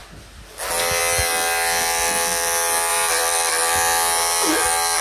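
Small cordless electric pet trimmer switching on about a second in and buzzing steadily while tufts of fur are trimmed from a cat's front legs. Its pitch dips briefly a few times.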